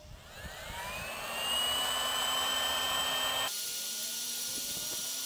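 Hot air gun switched on with a click. Its blower fan spins up with a rising whine and settles into a steady whir and rush within about a second and a half. The sound changes abruptly a little past halfway.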